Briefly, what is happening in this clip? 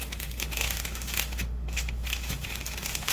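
Trading cards and their plastic pack wrapper being handled at close range: crinkling and rustling with many short, sharp clicks.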